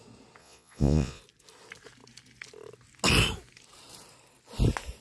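Three loud crunching footsteps on coral rubble and sand, about a second, three and a quarter and nearly five seconds in.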